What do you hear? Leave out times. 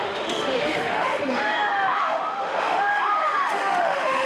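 Basketball game sounds in a gymnasium: the ball dribbling and sneakers squeaking on the hardwood court, over steady crowd noise and voices echoing in the hall.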